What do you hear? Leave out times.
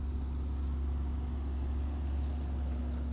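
Large farm tractor's diesel engine running steadily under load while ploughing.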